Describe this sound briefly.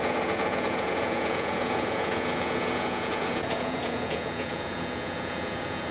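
Kinze Mach Till vertical-tillage implement's wings being moved by hydraulics.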